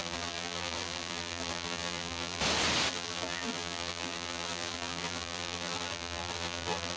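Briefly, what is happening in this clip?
Heavy rain falling steadily on a wet street, a constant even hiss with no let-up.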